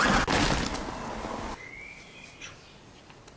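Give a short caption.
Gear being handled and packed into a leather holdall: a series of sharp knocks and thunks with rustling between them.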